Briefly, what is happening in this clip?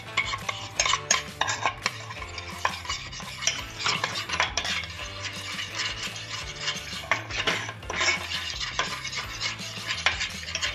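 A metal spoon stirring and scraping around a stainless-steel saucepan of honey-butter sauce, clicking against the pan's sides and bottom while the sugar cooks down into the melted butter.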